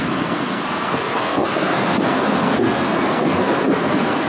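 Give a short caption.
Jet roar from the Blue Impulse formation of Kawasaki T-4 jets flying overhead: a steady rushing noise.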